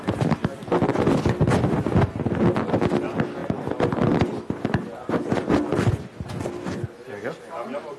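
A live clip-on microphone being handled and fitted to a shirt, giving irregular rustling, scraping and bumps that thin out near the end, with low voices murmuring underneath.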